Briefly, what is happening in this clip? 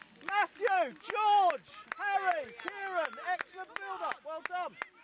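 Touchline spectators yelling excitedly as an attack closes on goal.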